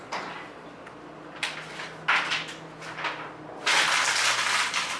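A sheet of paper handled in the hands: a few short rustles, then a longer crinkling about four seconds in as it is squeezed and crumpled.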